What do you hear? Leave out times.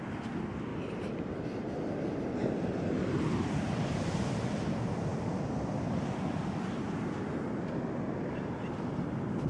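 Surf breaking on a sandy beach mixed with wind buffeting the microphone: a continuous rush that swells and eases a few times.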